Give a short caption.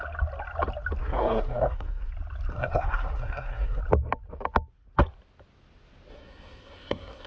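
Water sloshing and gurgling around the camera as a spearfisher dives and swims.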